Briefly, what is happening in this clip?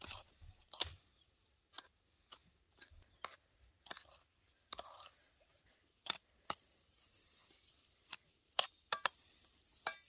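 Metal spoon stirring ground walnuts and sugar in an enamel bowl, with irregular scrapes and clinks against the bowl.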